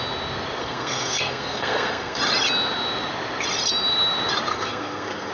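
A chef's knife drawn along a honing steel: four scraping strokes about a second or so apart, each with a brief high metallic ring.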